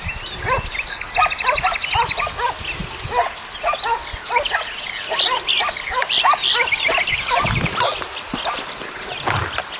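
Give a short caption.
A pack of hare-hunting hounds baying throughout, many short overlapping yelping barks, the sound of hounds working a hare's scent in the brush.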